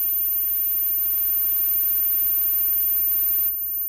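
A loud, steady, noisy wash of sound with a hum from a live band's amplified instruments, with no clear notes, cutting off suddenly near the end.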